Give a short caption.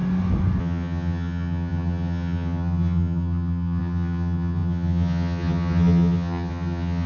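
Kubota 70 rice combine harvester's diesel engine running steadily while it drives and cuts through lodged rice.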